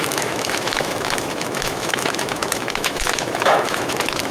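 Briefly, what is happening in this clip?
Fire crackling: irregular snaps and pops over a soft hiss.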